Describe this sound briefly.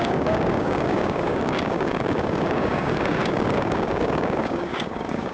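Loud wind buffeting a camera's built-in microphone at downhill speed, over a steady low rumble of rolling on the road.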